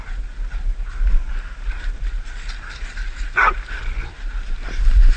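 A hunting dog barks once, sharply, about three and a half seconds in, over footsteps crunching through dry fallen leaves.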